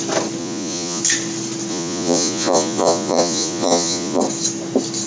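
Writing on a board: a string of short, sharp taps and clicks, about three a second, starting about two seconds in, over a steady low hum in a small room.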